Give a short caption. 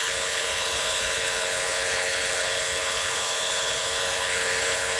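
Dr. Pen electric microneedling pen running with a faint, steady motor buzz as its needle cartridge is worked over the skin of the cheek.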